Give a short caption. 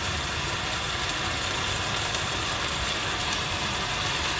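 Pork, garland chrysanthemum and bean sprouts sizzling in a hot frying pan as they are stir-fried and turned over, a steady hiss with a few light clicks.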